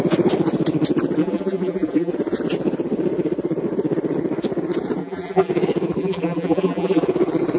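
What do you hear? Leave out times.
Bear cubs humming while they suck, a steady fast-pulsing buzz with only brief breaks: the contented suckling hum of young bears.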